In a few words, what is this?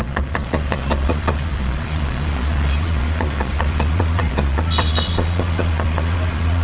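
meat cleaver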